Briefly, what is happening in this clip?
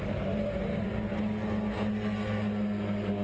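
IndyCar race car engines (Honda V8s) running.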